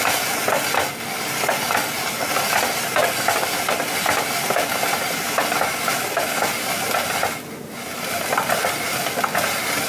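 A plastic Paderno spiral vegetable slicer being hand-cranked through a yellow squash: a steady crisp shredding with many small clicks as the blade cuts the squash into noodles. It breaks off briefly about seven and a half seconds in, then carries on.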